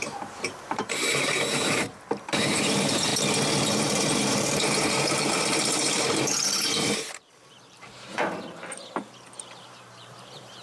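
Cordless drill running under load, boring a hole: a short burst, then a longer run of about five seconds that stops abruptly, followed by a few light knocks.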